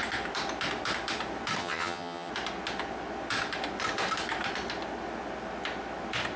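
Typing on a TRS-80 Model 4's keyboard: quick runs of key clicks with short pauses between them, thinning to a few single presses in the last few seconds.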